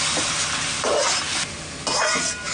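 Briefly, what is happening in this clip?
Onion and spice paste sizzling in a metal wok (kadai) as a spatula stirs it, with a steady frying hiss and several sharp scrapes and knocks of the spatula against the pan.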